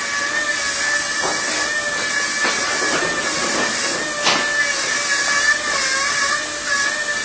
madrid, Calle de Isaac Peral, dentist
Madrid, Spain